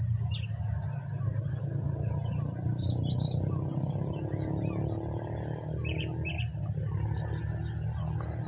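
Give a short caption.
A steady high-pitched insect buzz throughout.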